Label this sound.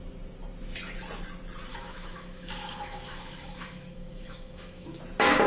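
pouring water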